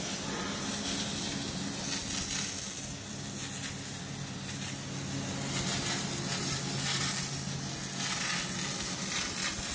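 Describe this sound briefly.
MIG welding arc on steel plate.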